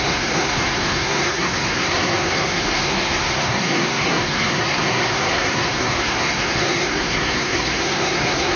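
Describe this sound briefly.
Rail grinding machine's rotating grinding stones running against the rail head as it reprofiles the rail, a steady harsh grinding with a constant low tone underneath.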